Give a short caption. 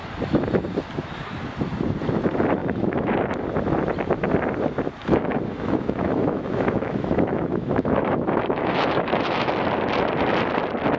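Wind buffeting the camera microphone, rising and falling in gusts.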